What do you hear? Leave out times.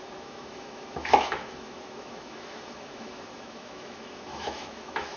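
Chef's knife cutting through peeled raw potatoes and knocking on a wooden cutting board.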